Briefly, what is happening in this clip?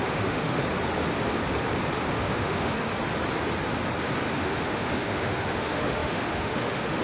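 Floodwater rushing in a strong current, a loud steady wash of water noise.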